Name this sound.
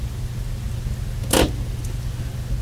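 clicks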